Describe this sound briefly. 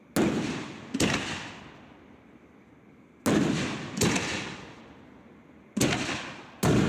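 Aerial fireworks shells bursting one after another.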